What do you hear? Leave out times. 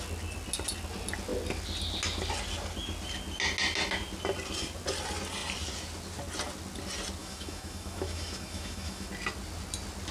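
Metal spoon scraping and tapping against steel bowls as batter is spooned into a steel tiffin bowl, with scattered light clinks.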